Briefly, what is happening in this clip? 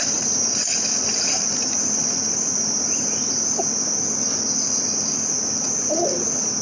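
Steady high-pitched insect chorus.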